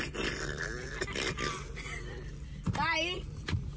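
A man laughing hard in bursts, with a sharp rising-and-falling vocal outburst about three seconds in and a few short knocks. Under it runs a steady low hum inside a car.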